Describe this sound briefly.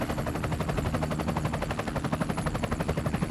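Steady, rapid buzzing of spinning aircraft rotors.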